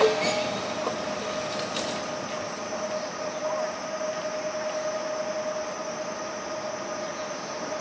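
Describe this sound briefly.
Vintage electric tramcar running slowly along street track, with a steady whine from its motor and gearing.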